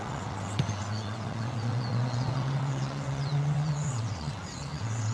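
An engine running with a steady low hum. It rises slightly in pitch, drops away about four seconds in, and comes back a second later. Faint bird chirps sound high above it, and one sharp thump comes about a second in.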